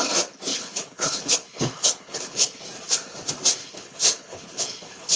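Bare feet landing on a yoga mat in a steady rhythm of about two jumps a second, mixed with breathing from the exertion of side-to-side ski jumps.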